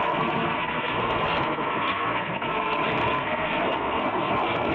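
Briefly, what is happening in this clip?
Brazing torch flame hissing steadily at copper refrigerant-line joints on an air-conditioning reversing valve, with scattered sharp clicks.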